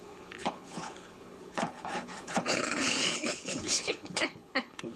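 Chef's knife slicing a cucumber on an end-grain wooden cutting board: a run of uneven knocks as the blade strikes the board, with a denser scraping stretch through the middle.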